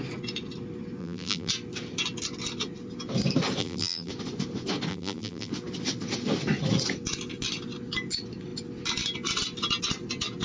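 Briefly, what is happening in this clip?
Small metal clinks and scrapes of bolts, nuts and a wrench being handled and tightened as a steel gantry support is bolted to a motor plate, over a steady low hum.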